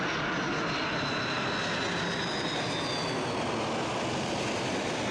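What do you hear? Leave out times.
Iberia Airbus A330-200 airliner's jet engines on landing approach, growing louder as it comes in.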